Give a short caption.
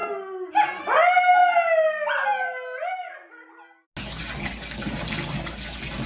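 Brown poodle howling over and over, each howl sliding down in pitch, with a man's lower howl joining in at times.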